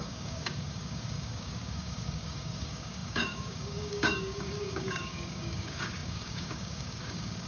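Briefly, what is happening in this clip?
Diced carrots, peas and onion sizzling in a nonstick frying pan while a wooden spoon stirs them, clicking and tapping against the pan.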